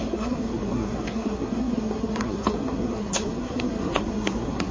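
Close-up chewing of a mouthful of rice with sauce, with scattered small clicks and taps, including a fork against a plastic food container, over a steady low hum.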